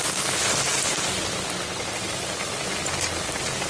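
A battered bread slice (bread chop) deep-frying in hot oil in a kadhai: a steady, even sizzle that eases slightly as it goes.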